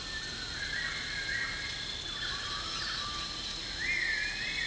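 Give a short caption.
Several songbirds chirping and singing in short, varied whistled phrases over a steady, high-pitched insect drone.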